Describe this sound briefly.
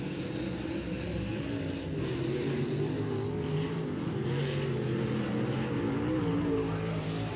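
Several dirt modified race cars' V8 engines running around the track together, their pitches rising and falling as the cars accelerate and lift.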